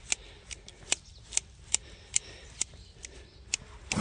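Hand shears snipping grass: a run of sharp, crisp cuts at a steady pace of about two to three a second.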